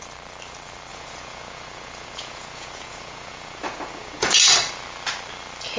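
Hair being backcombed with a comb: faint scratchy strokes, then one brief, loud rasp about three-quarters of the way through.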